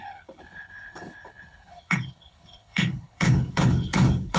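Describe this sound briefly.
Hammer driving nails through the wire guard of an old electric fan into a wooden plank. Two separate blows come first.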